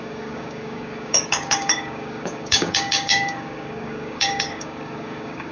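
A teaspoon clinking against glass in three quick runs of sharp clinks, each clink leaving a short ringing tone.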